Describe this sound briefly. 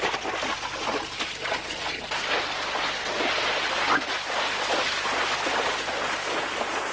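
Water splashing and sloshing.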